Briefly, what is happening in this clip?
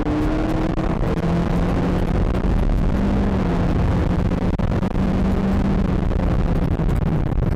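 Skip Barber race car engine at racing speed over heavy rushing noise, very loud and clipped.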